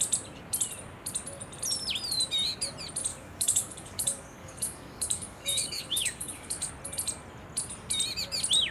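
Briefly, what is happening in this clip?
Oriental magpie-robin singing.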